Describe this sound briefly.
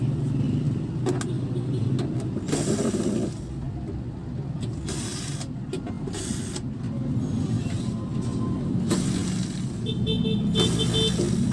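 Cordless drill-driver run in several short bursts, backing out the cabinet screws of an old JVC stereo. A steady low hum sits underneath.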